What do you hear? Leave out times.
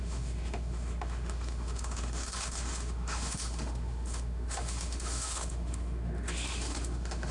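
Hands opening a trading-card booster box and taking out the foil packs: rustling and crinkling of wrapper and cardboard with scattered small clicks and taps, over a steady low hum.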